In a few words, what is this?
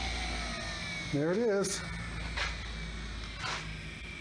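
orbital sander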